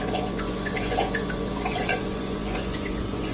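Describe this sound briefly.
Aquarium water dripping and trickling.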